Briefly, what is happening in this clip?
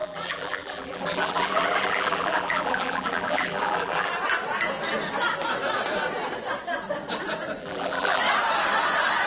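Group laughter with chuckles and snickers over a steady murmur of voices.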